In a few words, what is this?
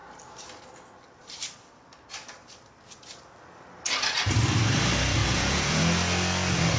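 motorcycle engine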